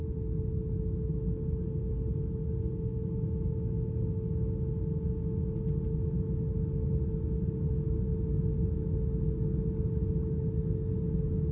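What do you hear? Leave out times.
Airbus A321's twin CFM56 turbofan engines at taxi idle, heard inside the cabin over the wing.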